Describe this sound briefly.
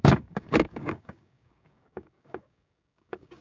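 Plastic B-pillar trim being worked loose by hand.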